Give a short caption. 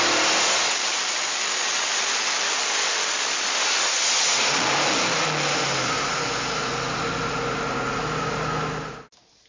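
Twin-turbo 454 cubic inch LS V8 running.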